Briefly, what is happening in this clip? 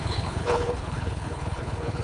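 Engine of a moving vehicle running steadily as it drives down the street: a low, pulsing drone that stays even.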